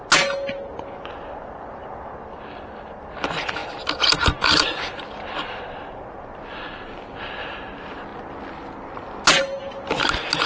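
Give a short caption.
Dynamic Air Rifles DAR Gen 2 .25-calibre PCP air rifle firing.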